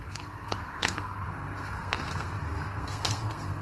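A handful of faint, sharp clicks and taps as dried seasoning is added to a bowl of flour, the clearest about a second in and again a little after three seconds, over a low room hum.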